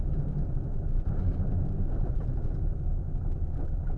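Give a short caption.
Rally car driving at speed, heard from a camera mounted on the car: a loud, steady rumble of engine, wind and road noise.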